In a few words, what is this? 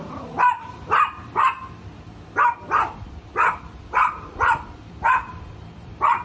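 dog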